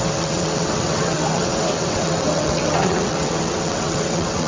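Steady hiss of steam from the open dum pukht cooking pots, with a low steady hum underneath and a brief knock near the end.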